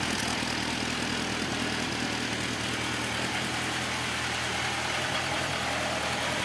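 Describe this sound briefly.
Suzuki GSX1250F's 1255 cc inline-four engine idling steadily through a Scorpion aftermarket silencer.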